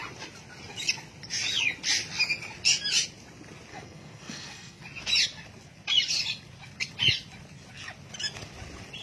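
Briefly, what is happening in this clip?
A flock of lovebirds and sun conures calling over their food.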